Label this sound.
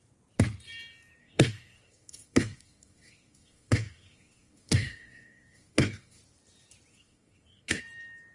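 machete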